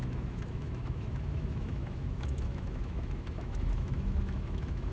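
Truck running, heard from inside the cab as it drives along: a steady low rumble with a few faint ticks.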